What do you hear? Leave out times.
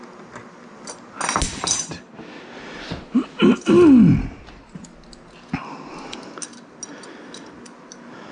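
Clinks and clattering from a metal door hinge and hand tools being handled.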